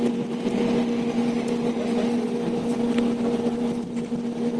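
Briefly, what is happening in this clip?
Cabin noise of an air-conditioned coach bus at highway speed: a steady low hum over engine and road noise.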